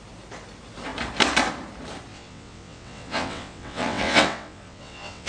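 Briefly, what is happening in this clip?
A knife sawing back and forth through the crust of a baked einkorn sourdough loaf, in about five bursts of rasping strokes with short pauses between them.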